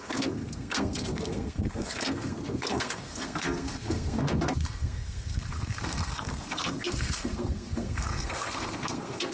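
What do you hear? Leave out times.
River ferry sounds.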